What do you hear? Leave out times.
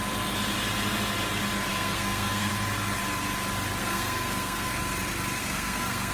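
Scag Cheetah 61-inch, 34-horsepower zero-turn mower running steadily under mowing load, a constant engine drone with a thin high whine held over it.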